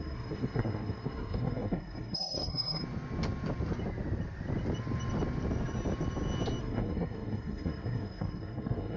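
Drilling rig machinery running loud and steady, with a whining tone that slowly dips and rises again several times. A brief high squeal comes about two and a half seconds in and again near the end.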